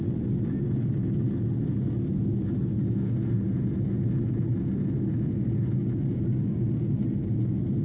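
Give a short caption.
Jet airliner cabin noise in flight, heard inside the cabin: a steady, low, even rush of engine and airflow noise with no change in pitch or level.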